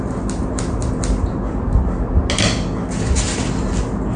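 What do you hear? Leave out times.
Scattered light clicks and handling sounds.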